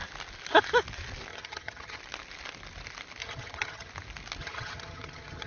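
Rain falling in strong wind: a steady wash of noise with a low rumble of wind on the microphone and scattered drop ticks. A short voiced exclamation comes about half a second in.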